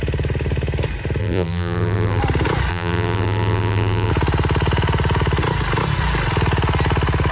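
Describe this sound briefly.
Motorcycle engine running at a steady speed without revving up or down, with a few sharp knocks and clatters scattered through it.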